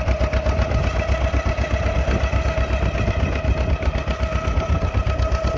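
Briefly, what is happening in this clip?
A John Deere D's two-cylinder engine running under heavy load with rapid, even popping as it drags a tractor-pull weight sled.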